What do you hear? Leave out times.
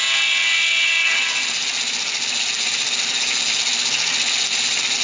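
Phoenix BigSound PB9 model-train sound board playing through its small speaker: a steady running-locomotive sound, with the locomotive's whistle sounding the grade-crossing signal over it, two long blasts, a short one and a long one.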